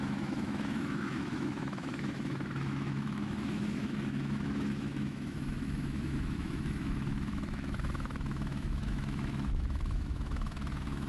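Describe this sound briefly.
Helicopter rotor and turbine engine running continuously as the helicopter flies in overhead.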